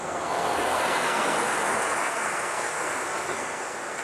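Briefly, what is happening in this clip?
Road traffic.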